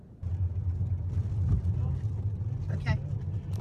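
A car driving in rain, heard from inside the cabin: a steady low rumble of engine and road with a hiss of rain on the windshield. It starts suddenly about half a second in.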